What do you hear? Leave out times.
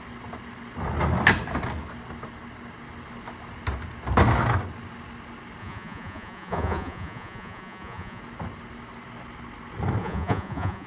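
Garbage truck running steadily.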